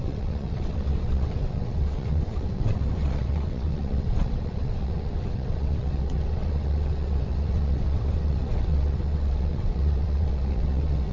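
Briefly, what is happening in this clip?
Car driving on rough, snow-covered roads: a steady low rumble of road and engine noise.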